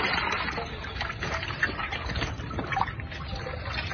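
Water trickling and splashing as live fish are lifted by hand out of a water-filled clay pot and handled in a wire basket. It is loudest at the very start.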